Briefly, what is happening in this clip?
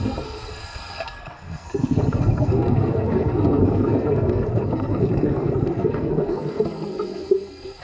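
Scuba regulator exhaust bubbles heard underwater: a diver's exhalations come out as long bubbling rushes, six of them, each starting suddenly and fading.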